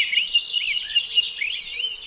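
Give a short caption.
A dense chorus of songbirds singing, with many overlapping high chirps and trills.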